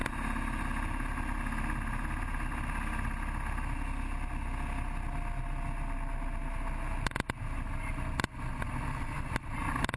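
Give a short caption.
Cruiser motorcycle's engine running steadily at road speed, mixed with wind rushing over the handlebar-mounted camera's microphone.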